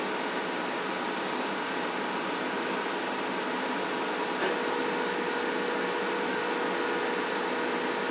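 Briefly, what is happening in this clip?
Large lathe turning a locomotive wheelset: a steady machine whine with the hiss of metal being cut.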